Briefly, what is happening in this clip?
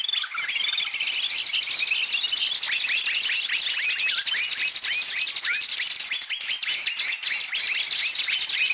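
Bird-lure recording of many small birds in a noisy, agitated chorus: rapid high-pitched chirps and chatter overlapping without a break. It is the kind of 'ribut' flock commotion that trappers play to draw birds in.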